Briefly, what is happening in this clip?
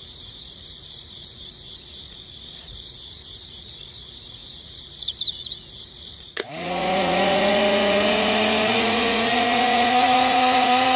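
A steady background of insect chirring with scattered small clicks as toy tractor parts are handled and fitted.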